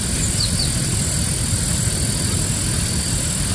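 Steady high-pitched insect chorus over a low rumble, with two faint short chirps about two-thirds of half a second in.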